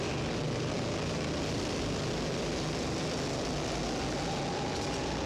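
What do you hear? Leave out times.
240cc go-kart engines running in an enclosed hall: a loud, steady engine drone whose pitch rises and falls as karts accelerate and pass.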